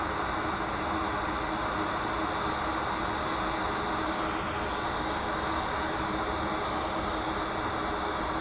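Hot air rework station blowing a steady hiss of air from its nozzle.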